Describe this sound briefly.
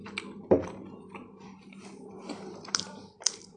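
Close-miked eating sounds.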